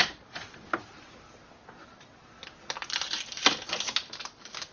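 Electrical wire being handled by hand: a brief rustle at the start, a single click about a second in, then a run of rustling, crackling clicks in the second half.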